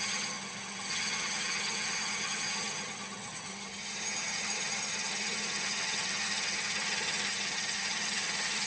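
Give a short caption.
Wood lathe running with a long drill bit boring lengthwise into a walnut log, the log fed onto the bit by the tailstock. A steady motor hum carries throughout.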